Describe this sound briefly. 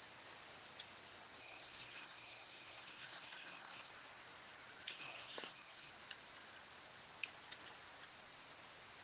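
Insects singing in one steady, high-pitched continuous tone.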